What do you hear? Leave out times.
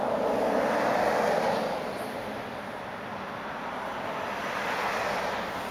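Cars driving past on a street one after another: three swells of tyre and engine noise.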